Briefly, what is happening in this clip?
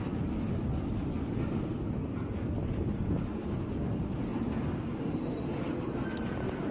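Loaded freight tank cars rolling past close by: a steady rumble of steel wheels on rail with clacking over the trackwork.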